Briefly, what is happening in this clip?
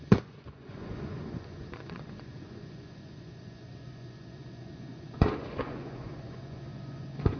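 Aerial fireworks shells bursting: about seven sharp bangs at irregular intervals, some with a short echoing tail.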